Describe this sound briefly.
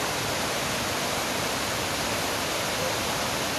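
A large river waterfall, water cascading over rock steps.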